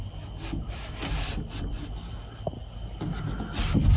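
Quarter-inch Lexan window panel, its edges wrapped in soft Velcro, sliding in an aluminium H-mold channel: a faint, soft rubbing with a small click a little after the middle. The Velcro wrap keeps it quiet.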